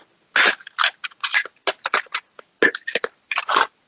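Irregular short clicks and scratchy rustles, a few every second, with brief silences between them.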